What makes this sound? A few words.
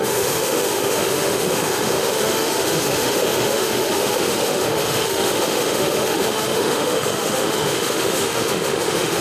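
machine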